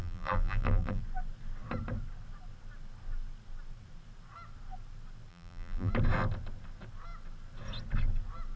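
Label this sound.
goose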